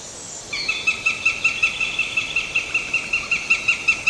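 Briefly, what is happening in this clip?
Northern goshawk calling.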